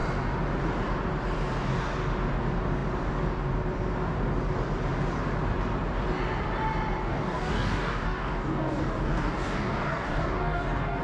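Ice hockey rink ambience: a steady wash of arena noise, with short scraping swishes of skates on the ice a few times, the strongest about seven and a half seconds in.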